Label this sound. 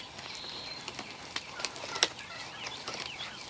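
wild turkey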